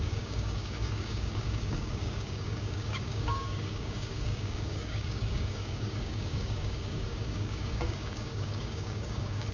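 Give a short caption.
Food sizzling steadily in hot oil in a pan, with a few light knocks as it is stirred.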